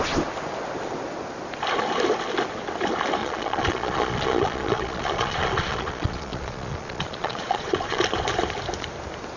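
Water trickling and gurgling.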